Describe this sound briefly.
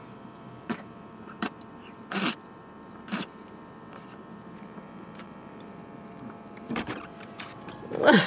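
A very thick protein shake being drunk from a large plastic jug: a few scattered gulps and clicks over a faint steady hum.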